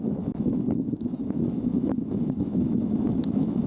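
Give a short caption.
Wind buffeting a helmet-mounted camera's microphone while cycling on a wet road, a steady rushing rumble with the hiss of tyres on wet tarmac. Frequent sharp ticks and knocks are scattered through it.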